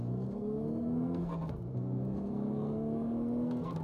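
The turbocharged 2.0-litre four-cylinder of a tuned Golf 6R, with aftermarket downpipe and exhaust, accelerating hard through the gears of its manual gearbox. The engine pulls up in pitch, drops with an upshift about one and a half seconds in, pulls up again, and drops with another upshift near the end.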